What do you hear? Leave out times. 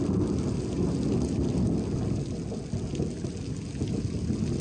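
Heavy rain falling steadily in a thunderstorm, with three low rumbles of thunder.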